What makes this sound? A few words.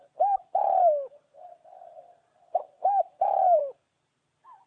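dove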